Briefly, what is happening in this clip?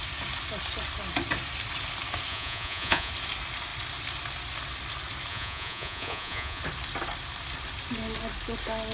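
Whole shrimp sizzling in butter in a frying pan, with a steady hiss of frying. A metal spoon knocks and scrapes against the pan as the shrimp are flipped and stirred.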